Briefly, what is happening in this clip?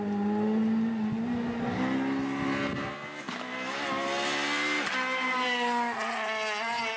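Renault Clio R3 rally car's engine revving hard as it approaches and drives through a bend. The pitch climbs and drops sharply several times as the driver shifts gears and lifts off.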